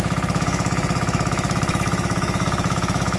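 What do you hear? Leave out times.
An engine running steadily at close range, with a rapid, even pulsing beat strongest in its low end.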